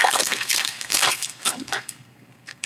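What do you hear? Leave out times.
Hands tearing open a foil Upper Deck hockey card pack.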